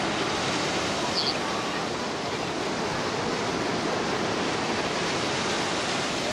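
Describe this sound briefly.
Ocean surf breaking and washing up a sandy beach: a steady rushing noise that swells and eases with the waves.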